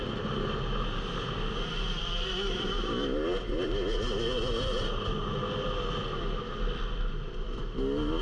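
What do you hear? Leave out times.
Yamaha YZ250 two-stroke motocross bike's engine revving hard through the gears, heard onboard, its pitch climbing again and again as the throttle opens.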